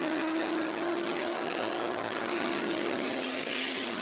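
Super stock pulling tractor's turbocharged diesel engine running flat out under load as it pulls down the track. A high whine climbs steadily in pitch over about two seconds and then holds, and the engine note weakens near the end as the tractor bogs down.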